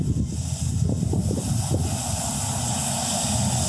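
A bus passing close by: a low engine rumble with tyre and road hiss that grows louder from about halfway through as it draws near.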